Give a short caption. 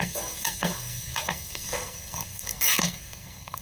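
A small cardboard earphone box handled in the hands: irregular clicks, taps and short scratching rubs as fingernails pick at the box and its clear seal sticker.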